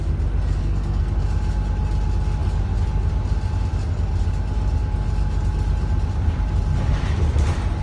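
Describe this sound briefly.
ADL Enviro 400 double-decker bus's rear-mounted diesel engine pulling under way, heard inside the cabin: a low engine drone under a thin, steady turbocharger whine that shifts in pitch a few times.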